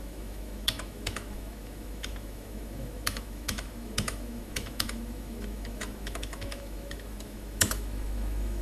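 Computer keyboard typing: irregular, scattered keystrokes, a few in quick clusters, with one louder keystroke about seven and a half seconds in, over a faint low hum.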